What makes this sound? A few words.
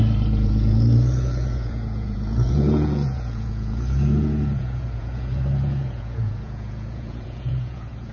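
outboard motor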